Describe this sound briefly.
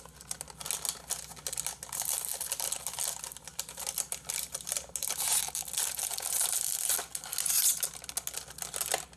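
Plastic packaging of a small pack of seasoned laver (gim) crinkling and crackling as it is torn open by hand and the tray pulled out, a dense run of small crackles and clicks.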